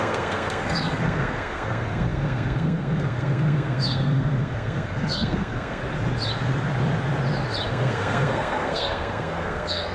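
Steady street traffic noise with a low engine hum, over which a small bird chirps repeatedly, short high chirps about once a second. The sound fades out near the end.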